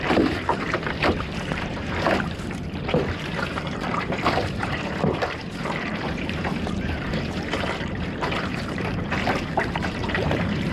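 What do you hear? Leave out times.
Single-person outrigger canoe being paddled: steady water noise along the hull.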